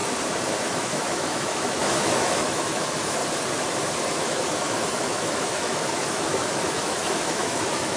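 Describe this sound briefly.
Small waterfall spilling over rocks into a pool, a steady rushing of water.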